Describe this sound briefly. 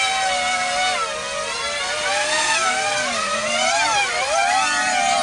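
Small quadcopter drone's electric motors and propellers buzzing in flight, under an RC Starship SN8 model shell. The pitch wavers up and down as the throttle is worked to bring it down.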